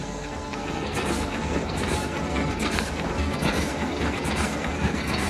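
IMA C21 envelope tea bag packing machine running at production speed: a steady mechanical clatter of rapid, even clicking from its turret and crimping mechanism over a low hum.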